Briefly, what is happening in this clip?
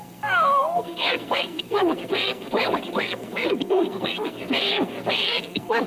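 A human imitator's voice doing a cat fight: a few drawn-out meows sliding up and down in pitch.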